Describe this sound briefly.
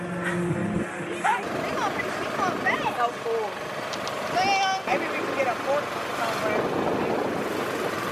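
Riding in an open-sided cart: a steady rush of motor and road noise, with scraps of indistinct voices now and then.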